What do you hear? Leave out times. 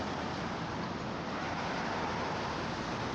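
Road traffic noise.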